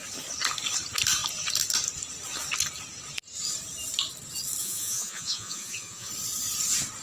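Dry peanut shells and kernels crunching and cracking, a few sharp cracks in a row. After a sudden cut about halfway through, a hand sifts through a heap of small dry grains with a soft, steady rustle.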